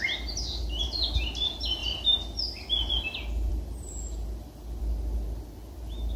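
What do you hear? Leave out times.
Several songbirds singing in a leafy thicket: a busy chorus of varied chirps and trills, over a steady low rumble.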